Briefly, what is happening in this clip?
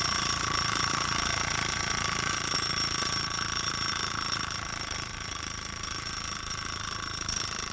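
Small travel alarm clock ringing steadily and high-pitched.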